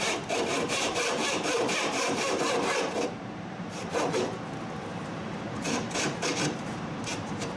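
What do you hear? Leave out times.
Hand tools scraping and sanding the wooden deck of a cedar-strip kayak model.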